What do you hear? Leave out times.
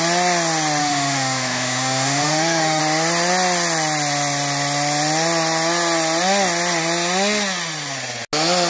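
Stihl MS 231 two-stroke chainsaw ripping along the grain of a wooden beam.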